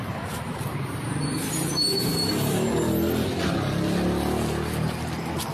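A motor vehicle passing close by. Its engine sound swells about one and a half seconds in and fades over the next few seconds, with a brief high squeal as it swells, over steady traffic noise.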